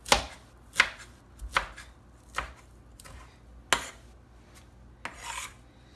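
A kitchen knife chopping parsley on a cutting board: five sharp chops under a second apart, then a longer, rougher stroke near the end.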